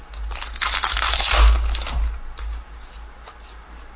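A foil trading-card pack being torn open by hand: one crinkling rip starting about a second in, loudest in the middle and fading out after about a second and a half.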